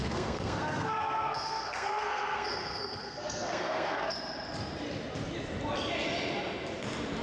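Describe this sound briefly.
Futsal players shouting to one another, the voices echoing in a large sports hall, with the thuds of the ball being kicked and bouncing on the wooden floor.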